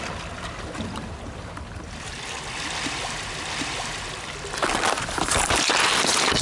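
Sea water washing and splashing against shoreline rocks, with wind on the microphone; about five seconds in it becomes suddenly much louder, with a lot of close splashing and small clicks.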